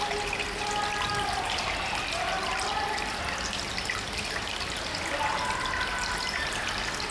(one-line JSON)
{"title": "Stolbergallee, Paderborn, Deutschland - Über Wasser am Rothebach", "date": "2020-07-12 18:00:00", "description": "where\nyou are not supposed\nto go\nbut unter\nthe most beautiful play of\nwater and light\na bridge\nbetween\npleasure and pleasure\neven the dogs\nwon't notice you", "latitude": "51.73", "longitude": "8.75", "altitude": "108", "timezone": "Europe/Berlin"}